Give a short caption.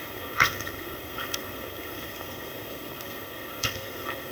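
A volleyball struck by hand in a beach volleyball rally.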